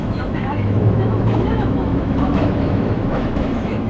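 City bus driving along, heard from inside at the front: engine and road noise with a low steady drone that swells from about one to three seconds in.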